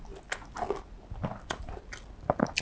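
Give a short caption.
Close-miked eating: irregular crunchy bites and wet chewing of fried chicken with rice, sambal and cucumber, eaten by hand.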